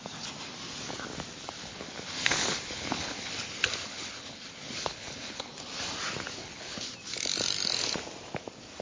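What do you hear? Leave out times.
Fishing reel being wound after casting a waggler float, its mechanism ticking with many small clicks.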